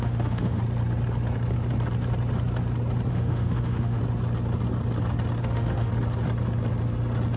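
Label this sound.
UTV engine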